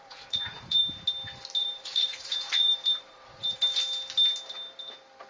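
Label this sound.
bell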